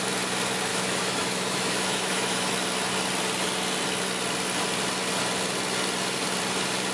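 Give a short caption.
Cessna 210's six-cylinder piston engine and propeller drone steadily in cruise, heard inside the cabin, with a steady low hum and rushing air noise.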